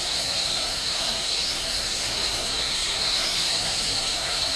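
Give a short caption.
Small toy quadcopter drone flying, its motors and propellers making a steady high-pitched whine that wavers in pitch as it manoeuvres.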